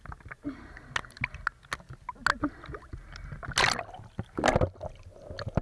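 Sea water splashing and sloshing around a small boat, with irregular clicks and knocks, loudest about four and five seconds in.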